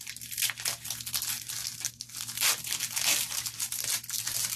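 Foil wrapper of a Chronicles Draft Picks football card pack being torn open and crinkled by hand: a run of irregular crackles and rips.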